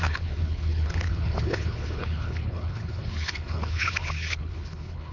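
Cardboard and paper packaging of a smartphone box being handled, with a few short rustles and scrapes and a click as the paper inserts and a card sleeve are lifted and slid out, over a steady low hum.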